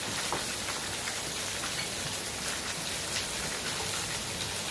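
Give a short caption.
Heavy rain pouring steadily onto a puddled dirt yard, with scattered sharper drop hits standing out from the hiss.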